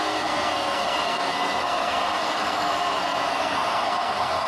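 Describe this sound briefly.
Radio-controlled turntable-ladder fire truck running steadily with an engine-like idle while its ladder is raised.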